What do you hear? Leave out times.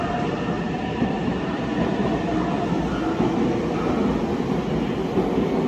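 Meitetsu 2200 series electric limited express pulling out of the platform and accelerating past. The rumble and wheel clatter grow gradually louder as it gathers speed.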